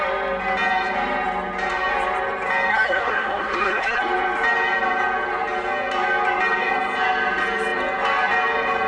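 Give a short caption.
Church bells of St. James Church ringing, struck over and over.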